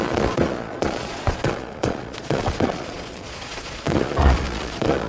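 Fireworks display: aerial shells bursting overhead in an irregular series of sharp bangs and crackles, densest in the first half-second, with heavier booms about three and a half and four and a half seconds in.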